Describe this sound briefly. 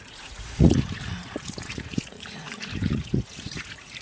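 Spring water from a thin pipe trickling and splashing into a plastic bottle as it is filled. Irregular low thuds run under it.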